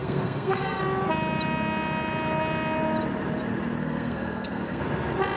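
Train horn sounding two-note blasts, a short higher note followed by a longer lower one, twice over a steady background hum.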